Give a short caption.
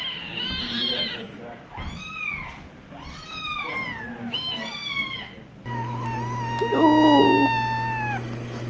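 Young kittens mewing: about six short, high, arching mews, some overlapping. After a cut, one longer meow falls slowly in pitch over a low steady hum.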